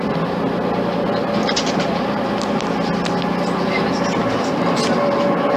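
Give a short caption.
Class 185 diesel multiple unit heard from inside the carriage while under way: its underfloor Cummins diesel engine gives a steady low hum, with running noise and occasional sharp clicks from the wheels and track.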